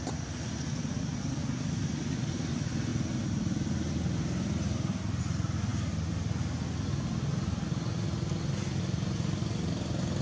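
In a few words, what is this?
engine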